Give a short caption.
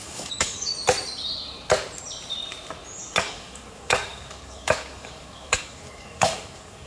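Axe chopping wood: a few scattered blows.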